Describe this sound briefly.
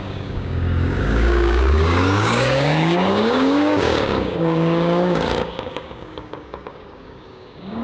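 BMW M2s with Akrapovic exhausts accelerating hard in several separate runs, the turbocharged straight-six's note climbing through the revs each time.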